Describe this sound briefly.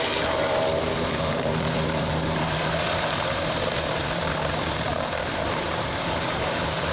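Helicopter running at full power as it lifts off and climbs away.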